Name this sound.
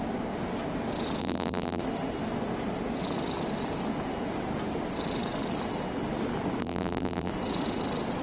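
cat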